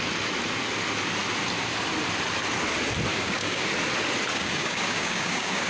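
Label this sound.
stream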